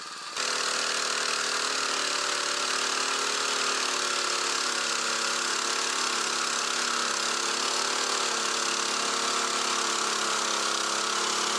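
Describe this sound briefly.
Gasoline engine of a portable band sawmill running steadily as the band blade saws along a log.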